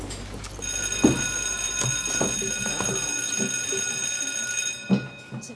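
Electric school bell ringing steadily for about four seconds, starting about half a second in and cutting off near the end. A sharp knock comes as it starts and another as it stops.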